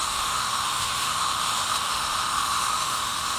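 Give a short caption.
HO scale model trains running on the layout: a steady mechanical whirr of motors, gears and wheels on the rails.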